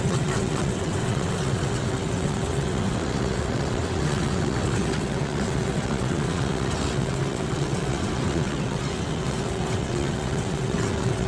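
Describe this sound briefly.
Hyundai dump truck's D8AY diesel engine running steadily while the loaded truck moves slowly, with a steady whine over the engine note.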